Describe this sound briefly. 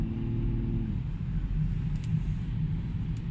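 Car engine and road noise heard from inside the cabin while driving in traffic, a steady low rumble.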